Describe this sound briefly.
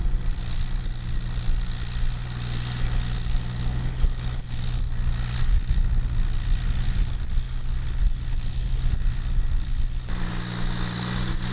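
John Deere 5055E tractor's three-cylinder diesel engine running steadily under load while pulling a rotary tiller through dry soil.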